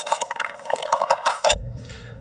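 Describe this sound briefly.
Cordless drill driving screws into a wooden cabinet floor to fasten the metal rail of a pull-out wire organizer, the drill whirring in short spells among sharp clicks and metal clinks.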